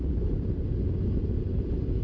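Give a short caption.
Yamaha FZS1000 Fazer's inline-four engine running under way, with heavy wind rush over a helmet-mounted microphone.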